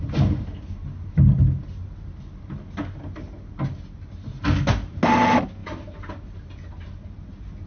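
Epson L3150 ink tank printer's mechanism working through a power head-cleaning cycle: a series of mechanical clicks and clunks, the loudest about one and a half seconds in, then a short motor whir a little after five seconds.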